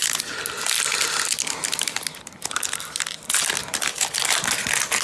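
Foil trading-card pack wrapper being torn open and crinkled by hand, in irregular crackles, the loudest a little after halfway and again near the end.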